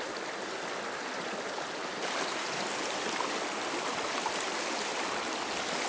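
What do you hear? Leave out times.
Shallow, rocky stream running over stones: a steady rush of flowing water.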